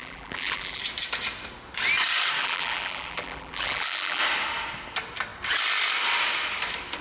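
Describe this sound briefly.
Light metal clicks and clatter as the sweeper's steel frame and fittings are handled.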